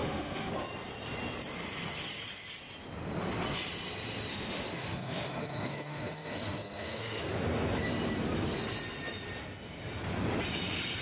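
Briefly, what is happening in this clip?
Norfolk Southern double-stack intermodal freight train's container well cars rolling past, steel wheels on rail with high-pitched wheel squeal coming and going over the rumble.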